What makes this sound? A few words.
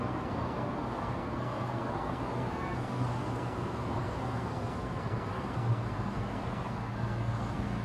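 traffic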